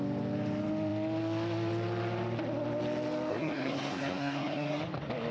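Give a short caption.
Several racing car engines at high revs on track, overlapping. Their pitch climbs through the gears with sudden drops at each shift, some notes falling away as cars pass.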